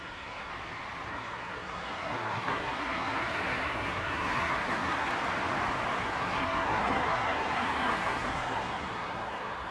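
Road vehicle passing by: tyre and engine noise that swells slowly to a peak about two-thirds of the way through and then fades away.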